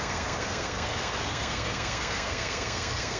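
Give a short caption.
Wind noise on the microphone: a steady low rumble under an even hiss.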